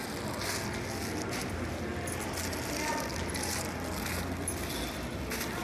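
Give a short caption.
Indoor shopping mall ambience: indistinct background voices over a steady low hum, with occasional light clicks.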